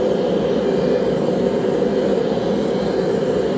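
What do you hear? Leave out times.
Gas burner of a single-burner fire brick forge running at full heat: a steady, unbroken rushing flame noise with a deep, even hum, as knife blades heat inside for annealing.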